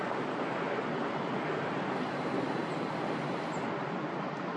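Steady rushing outdoor background noise with no distinct bird calls standing out.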